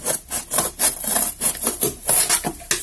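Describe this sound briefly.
Hands opening a cardboard box: cardboard flaps and their glossy printed coating rubbing, scraping and crackling in quick irregular strokes.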